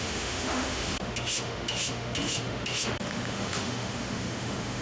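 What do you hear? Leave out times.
Knife being honed on a sharpening steel.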